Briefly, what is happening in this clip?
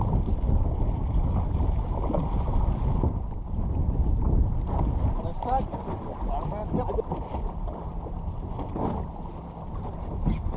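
Wind buffeting the microphone and sea water slapping around small boats at close quarters.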